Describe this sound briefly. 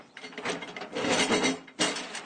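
Steel excavator bucket raking through a pile of broken rock: stones clattering, knocking and grinding against the bucket and each other in irregular bursts, over a steady low hum from the machine.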